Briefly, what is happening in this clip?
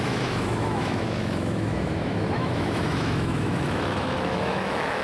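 A stream of motorcycles riding past one after another, their engines overlapping in a continuous drone, with pitch sliding up and down as individual bikes come by.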